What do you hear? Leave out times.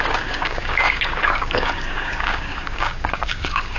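Panipuri being eaten close to the microphone: crisp fried puri shells filled with spiced water crunch and crack between the teeth, with chewing between many quick crackles.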